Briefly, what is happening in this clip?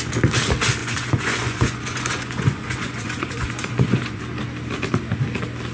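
Norwegian Forest Cat kitten playing with a felt cat tunnel on a carpet.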